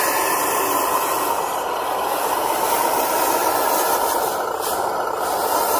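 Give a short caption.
Radio-controlled scale ten-wheel truck driving over dirt and brush.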